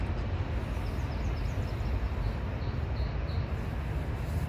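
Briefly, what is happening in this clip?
Steady outdoor background rumble and hiss at a riverside, with a small bird chirping faintly in short bursts several times.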